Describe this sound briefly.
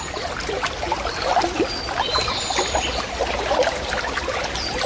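Trickling, dripping water with many small clicks and frequent short, high chirping calls, fading in gradually from silence and growing louder throughout.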